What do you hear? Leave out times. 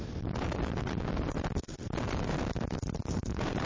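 Loud, gusting rushing noise of wind buffeting the outdoor camera's microphone, swelling and dropping away abruptly.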